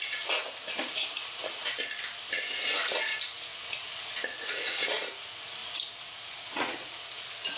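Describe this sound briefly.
A metal spoon stirring and scraping grated-coconut masala around a metal pot, with irregular scrapes and clicks against the pan. A steady sizzle runs underneath as the masala and boiled crab pieces dry-fry over the flame.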